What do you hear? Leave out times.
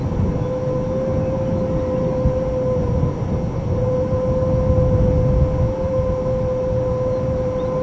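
Wind howling through an electric transformer box: one steady whistling tone that wavers slightly in pitch, with a fainter tone an octave above, over low gusting wind noise.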